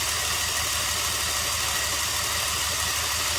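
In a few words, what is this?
air compressor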